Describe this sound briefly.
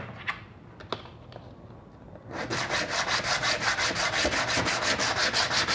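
A few light clicks as a small disc brake pad is set down on the bench.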